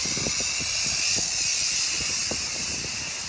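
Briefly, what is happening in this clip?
High-pressure wash wand spraying a jet of water onto a foam-covered car: a steady, loud hiss with scattered small knocks.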